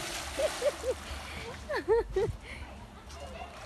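Swimming-pool water splashing and churning as a swimmer lands flat in a belly flop, the spray dying away after about a second and a half.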